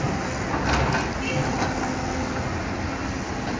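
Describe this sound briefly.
Steady drone of a diesel excavator working amid road traffic.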